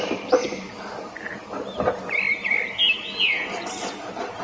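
Small birds chirping in the background, many short high chirps that rise and fall, with a few faint knife taps on a plastic cutting board as a peeled potato is sliced.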